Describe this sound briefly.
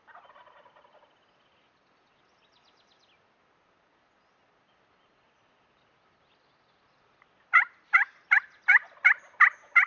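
Turkey yelping.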